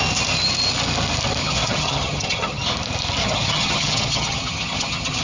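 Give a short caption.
Farm tractor diesel engine running steadily, pulling a sugar beet harvester at work, with scattered mechanical knocks.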